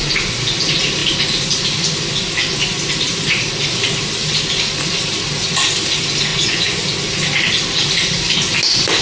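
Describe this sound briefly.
Tableware handled on a table: a few sharp knocks as a ceramic plate and plastic condiment bottles are set down.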